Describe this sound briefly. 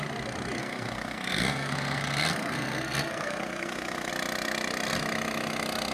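A longtail boat's engine running steadily, an unbroken drone with a wavering higher whine.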